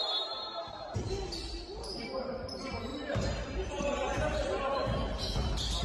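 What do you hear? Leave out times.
Live basketball game sound in a reverberant gym.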